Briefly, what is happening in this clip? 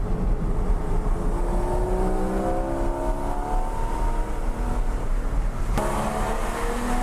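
Porsche Cayman engine and tyre rumble heard from inside the cabin.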